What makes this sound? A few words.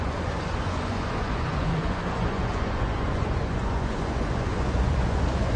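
train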